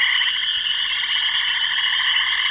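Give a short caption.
Dense chorus of frogs calling: a continuous high trill.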